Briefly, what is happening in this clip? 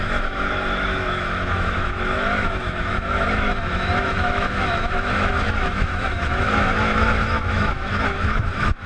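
ATV engine running under way, heard from on board while riding a sandy trail, its pitch rising and falling with the throttle.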